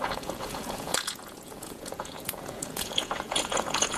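Close-miked wet eating sounds: a person chewing and sucking the meat off a pig's tail, a run of short wet smacks and clicks, sparser about halfway through.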